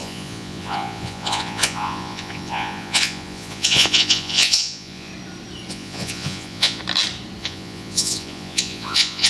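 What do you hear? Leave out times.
Small metal hardware clicking and tapping as nuts and washers are handled and fitted onto the bolts of a transom mounting plate.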